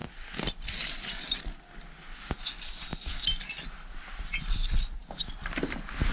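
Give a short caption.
Fingers brushing and tapping the brittle, knobbly crystalline crust of a cave wall, giving off a scatter of light tinkling clinks and scrapes.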